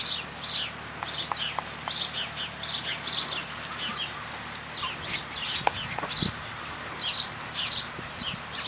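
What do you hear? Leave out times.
Small birds chirping.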